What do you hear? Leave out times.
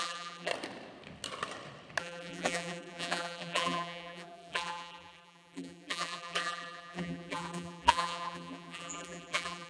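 Pickleball rally.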